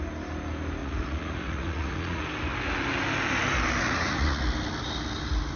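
A small motorcycle passing by on the road: its engine and tyre noise swell to a peak about three and a half seconds in, then fade away. A low rumble and a steady hum continue underneath.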